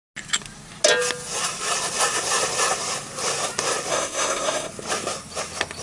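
A metal ladle knocks once on a large aluminium pot with a short ring, about half a second in. It then scrapes and spreads a thick paste across the pot's bottom over a steady sizzle of hot oil.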